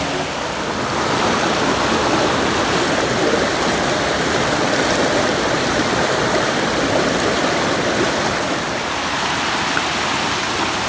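Rushing whitewater of a rocky mountain stream, a steady wash of water over stones that grows a little louder about half a second in and eases slightly near the end.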